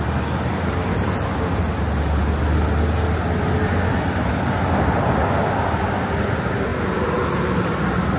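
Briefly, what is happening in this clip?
Road traffic.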